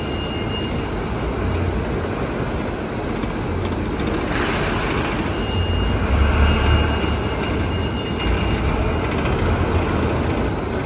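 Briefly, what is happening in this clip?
LYAN-1850 solidboard laminating machine running: a steady mechanical rumble from its rollers and conveyor.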